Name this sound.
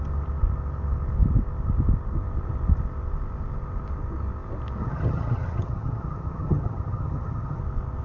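outboard motor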